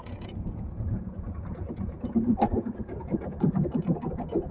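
Boat motor running steadily at low speed, with irregular water sounds and a few small knocks over it.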